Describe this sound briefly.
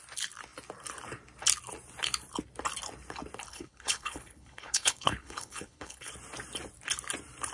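A person chewing a mouthful of yakisoba noodles, with many irregular sharp mouth clicks and smacks.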